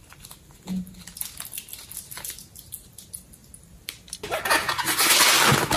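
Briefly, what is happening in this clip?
Close-up hand-handling noise.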